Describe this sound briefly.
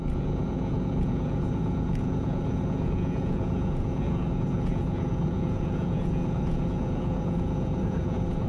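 Airport apron bus running at a steady speed, heard from inside the cabin.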